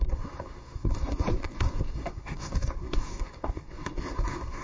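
Cardboard box being opened and handled by hand: a quick string of knocks, scrapes and rustles of cardboard and packing.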